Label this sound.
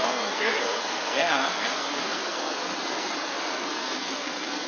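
model engine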